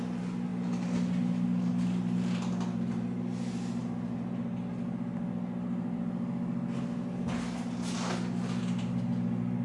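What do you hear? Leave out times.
A steady low hum with a few faint scuffs and knocks on top.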